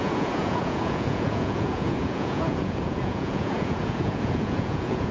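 Whitewater of the Deschutes River rushing steadily through a surfing wave, a continuous loud churning of foaming water.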